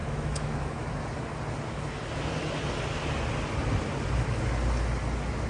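Steady low outdoor rumble of background noise, with a single short click a little under half a second in and the rumble growing somewhat louder in the last couple of seconds.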